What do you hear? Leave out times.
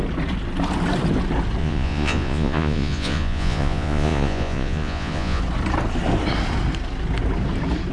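Wind buffeting the microphone over the sound of sea water around a boat, a steady rushing noise.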